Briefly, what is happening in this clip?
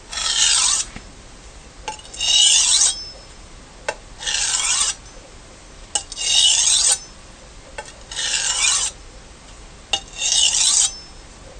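A Wusthof chef's knife drawn heel to tip across a Kramer glass whetstone in single sharpening strokes.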